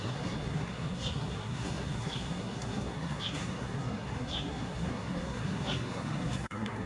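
A bird repeating a short, falling chirp about once a second, over a steady low hum.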